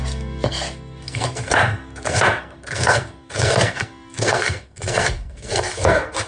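Santoku knife chopping bok choy stems on a wooden cutting board, the blade cutting through and knocking the board in a steady rhythm of about one and a half strokes a second.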